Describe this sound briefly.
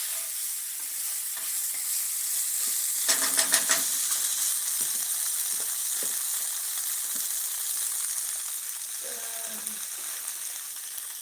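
Diced tofu sizzling as it fries in oil in a frying pan.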